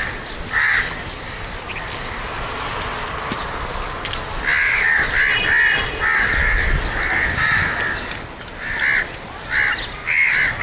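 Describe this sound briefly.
Crows cawing in short repeated calls.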